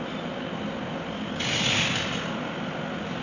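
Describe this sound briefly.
Steady mechanical hum in the background.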